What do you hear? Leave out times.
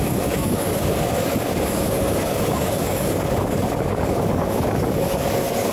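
Steady jet-aircraft turbine noise: a constant loud rush with a steady whine on top.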